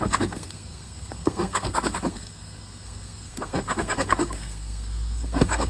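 A coin scraping the coating off a paper scratch-off lottery ticket: four short bursts of quick back-and-forth strokes with pauses between them.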